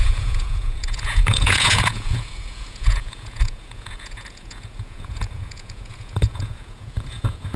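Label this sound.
wind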